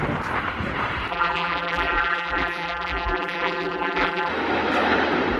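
Formation of Italian Aermacchi MB-339 jet trainers passing overhead: a loud, steady jet rush that swells to its loudest near the end.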